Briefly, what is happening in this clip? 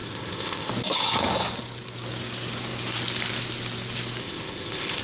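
Spaghetti and vegetables sizzling in a pot while being stirred and tossed with a slotted metal spatula.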